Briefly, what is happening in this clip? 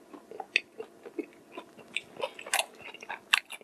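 Close-miked crunching and chewing of crispy fried chicken: sharp crackles of the battered coating as bites are taken. There are two dense runs of crunching.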